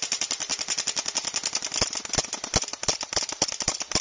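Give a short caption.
Airsoft gun firing on full auto in a long, rapid, continuous burst.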